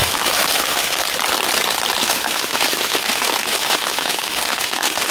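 Rain pattering on a rain tarp: a dense, uneven patter of drops striking the fabric.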